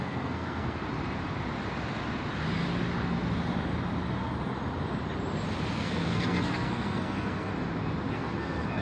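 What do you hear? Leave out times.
City street traffic: a steady noise of cars and vans driving past, with engine hum swelling now and then as vehicles go by.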